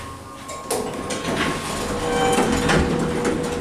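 Fujitec traction elevator car coming to a stop, then its stainless-steel doors sliding open with a rumbling rattle and a steady tone.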